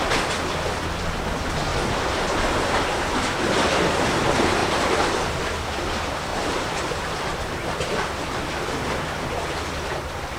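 Sea waves washing in, an even rushing that swells about three and a half to four and a half seconds in, over a low steady hum.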